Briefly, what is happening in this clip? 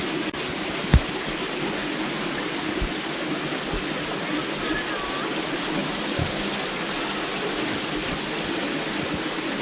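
Shallow stream water flowing steadily over a cobbled stone channel bed, an even running-water sound.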